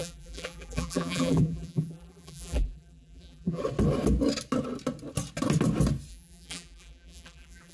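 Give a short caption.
Cabinet door and its steel concealed hinge knocking and clattering against the cabinet as the door is handled into place, in three bunches of short knocks.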